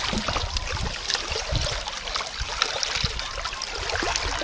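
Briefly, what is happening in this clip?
River water trickling and splashing unevenly.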